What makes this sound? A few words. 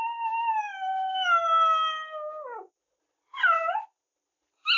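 cat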